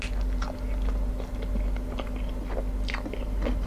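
Close-miked chewing of a mouthful of soft hot dog bun with ketchup: irregular wet mouth clicks and smacks, with two sharper clicks, one near the start and one about three seconds in.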